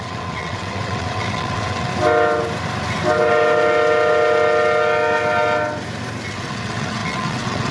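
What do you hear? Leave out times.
CSX freight locomotive's multi-note air horn sounding the grade-crossing signal: long, long, short, long. Underneath runs the steady rumble of the moving train.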